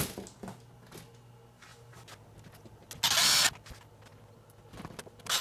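Electric screwdriver with a hex bit driving a screw into a clear plastic fitting of an acrylic display case, in two short runs: one about three seconds in and one near the end. Before that, a few light knocks of acrylic panels being handled.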